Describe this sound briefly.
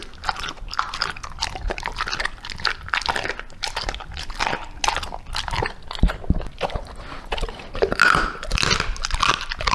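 Doberman chewing and crunching raw chicken drumsticks, a steady irregular run of wet chews and crunches, with a louder burst of crunches late on.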